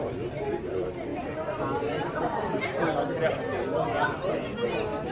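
Many people talking at once: the steady babble of waiting passengers in an airport terminal gate area.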